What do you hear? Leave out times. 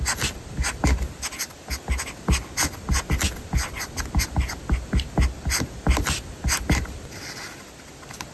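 Pen nib scratching across paper in quick, short handwriting strokes, with light taps as the tip meets the page.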